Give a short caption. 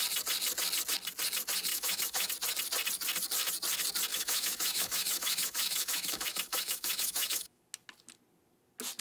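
A stiff-bristled brush scrubbing the wet, grimy switch plate of a DECK Hassium mechanical keyboard between its blue switches, in quick back-and-forth strokes.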